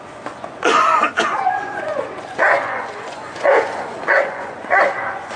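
Police dog barking at a decoy hidden in a chain-link crate, the bark alert that tells the handler a hidden person has been found. There are five sharp barks, starting about half a second in and coming roughly a second apart.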